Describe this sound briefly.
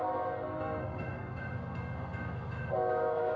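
Approaching train's locomotive horn sounding the grade-crossing signal, a chord of several notes.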